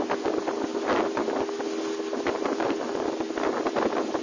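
Small motorboat under way, its motor running at a steady pitch, with wind buffeting the microphone in irregular gusts.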